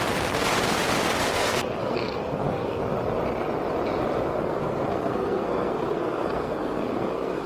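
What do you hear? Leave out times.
A pack of 125cc two-stroke racing karts running slowly together on a rolling lap, their engines blending into one steady drone.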